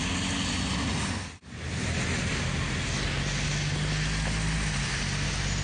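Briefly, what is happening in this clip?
Steady road traffic noise.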